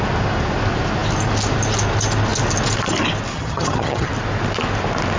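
Metal tags on a dog's collar jingling irregularly as the dog runs up close.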